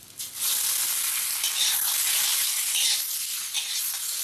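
Raw chicken pieces dropped into hot oil and garlic in a wok start sizzling loudly about half a second in. A metal spatula scrapes and stirs through the sizzle.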